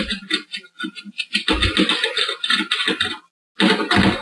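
Small precision screwdriver backing a screw out of a laptop's plastic case: quick irregular clicks and scrapes of the bit in the screw head and the screw turning in its boss, with a couple of dull handling knocks on the case.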